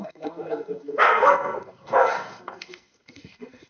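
Voices on a video call, broken by two loud, harsh bursts about a second apart near the middle.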